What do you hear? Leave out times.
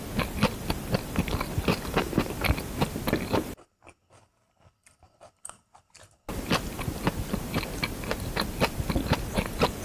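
Close-miked chewing of luchi with ghugni.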